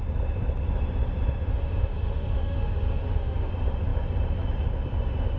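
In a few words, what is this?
diesel locomotive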